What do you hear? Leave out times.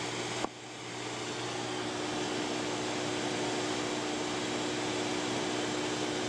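Industrial machine running steadily: a loud, even rushing noise over a steady hum.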